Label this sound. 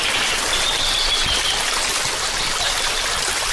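stream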